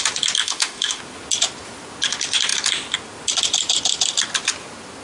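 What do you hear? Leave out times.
Typing on a computer keyboard: quick runs of keystrokes broken by short pauses, as a line of code is typed.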